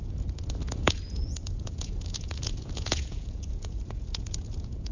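Slotted metal spatula stirring thick, creamy gravy in a metal kadai, with irregular clicks and scrapes of metal on the pan, the loudest about half a second in, near the middle and near the end, over a steady low hum.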